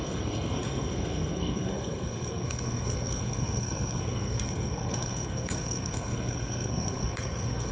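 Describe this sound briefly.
Night insects trilling in a steady high chorus, over a wood campfire crackling in a steel fire ring.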